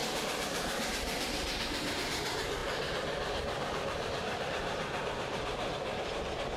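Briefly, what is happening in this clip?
Rio Grande K-28 narrow-gauge steam train running, a steady noise of wheels and cars on the rails, with dense small clicks running through it.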